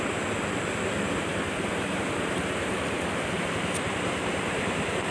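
Steady rushing of flowing river water: an even, unbroken hiss.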